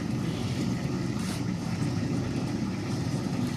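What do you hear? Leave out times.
Steady low rumble of a running vehicle engine, unchanging throughout.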